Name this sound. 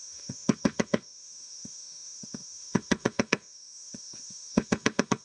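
machete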